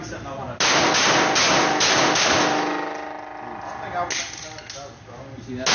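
Glock pistol fired rapidly under the shot timer: a quick string of about five shots in the first couple of seconds, a lull, another shot or two, then a new string starting near the end, each shot echoing off the concrete range.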